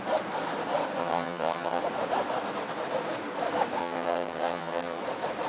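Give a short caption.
Paintbrush bristles scratching and dabbing on a stretched canvas in quick, short, repeated strokes as acrylic paint is worked in to break up the colour. Faint.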